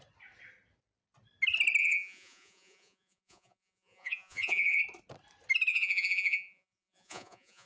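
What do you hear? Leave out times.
Yellow-vented bulbul calling.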